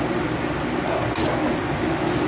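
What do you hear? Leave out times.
A ladle stirring and tossing bean sprouts and chicken in a frying pan: several sharp clicks as it knocks the pan.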